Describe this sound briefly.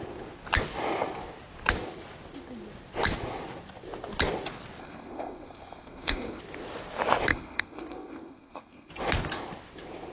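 Wire cutters snipping through the horizontal wires of woven field fence one by one.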